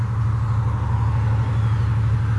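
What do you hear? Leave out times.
Diesel freight locomotive engine working hard at high throttle as it climbs a grade, a steady low drone that grows louder as it approaches.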